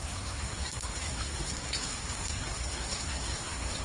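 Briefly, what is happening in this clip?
Computer use.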